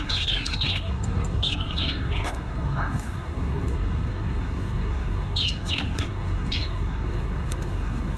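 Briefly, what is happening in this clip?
A flock of budgerigars chirping in scattered bursts of quick, high twitters over a steady low hum. There are two sharp knocks.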